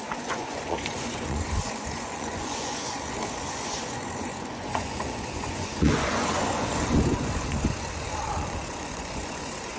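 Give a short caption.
Riding noise from a bicycle's handlebar, with wind, tyres and street traffic.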